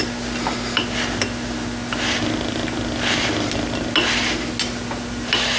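Lathe carriage being moved by hand along the bed: scattered sharp clicks and a few short, soft rasping sounds from the handwheel and carriage, with the dial indicator tip riding along the alignment bar, over a steady low hum.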